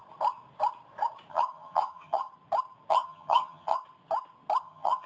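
White-breasted waterhen calling: a fast, even run of loud "ruak" notes, about two and a half a second.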